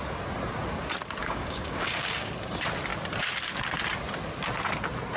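Footsteps crunching and clattering on beach cobbles and pebbles, an uneven run of crunches starting about a second in, over a steady low rush of surf and wind.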